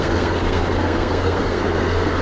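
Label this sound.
river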